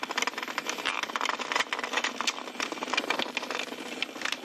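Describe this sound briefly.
Several Hexbug Nano vibration-motor toys running in a plastic arena: a continuous dense rattle of rapid clicks and buzzing as they skitter over the plastic floor and knock against the walls.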